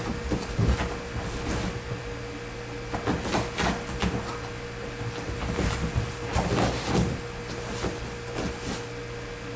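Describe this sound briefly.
Two kittens scuffling and pouncing, with soft thumps and rustles of paws and bodies on carpet and a cloth-covered bed.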